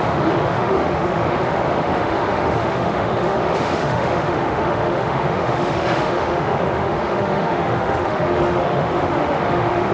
Ленинский пр-т., Москва, Россия - Leninsky Prospekt metro station
At the exit (inside) of the lobby of the Leninsky Prospekt metro station. You can hear the esclator working, the turnstiles opening, the train coming, people talking to each other, the loudspeaker asks everyone to be careful.